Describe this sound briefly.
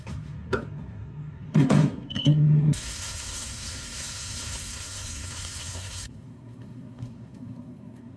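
A scored hot dog sausage sizzling in oil in a frying pan.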